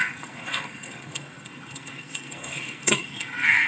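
Mostly quiet, with a metal spoon clinking once against an aluminium ghee tin about three seconds in.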